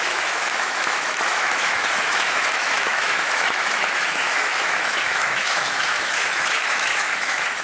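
A large audience applauding, a steady dense clapping that begins to ease off near the end.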